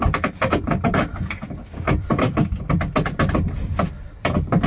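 Rapid, irregular clicks, knocks and scrapes of a metal threaded bar being handled and pushed through a plastic kayak saddle and its foam pillar, knocking against the hard plastic hull.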